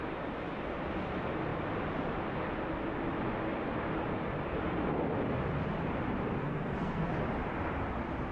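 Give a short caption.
Jet airliner engine noise.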